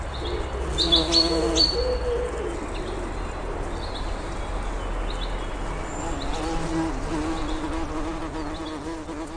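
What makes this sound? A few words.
birds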